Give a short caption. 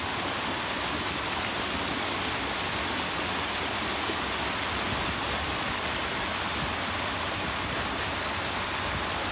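Steady rush of water gushing at full flow from the outlet of a motor-driven inclined-shaft axial-flow water pump.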